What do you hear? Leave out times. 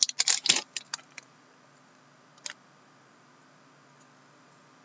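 Trading cards being shuffled and slid against one another in the hands: a run of short rustling, flicking bursts.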